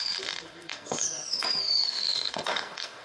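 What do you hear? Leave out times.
Fireworks.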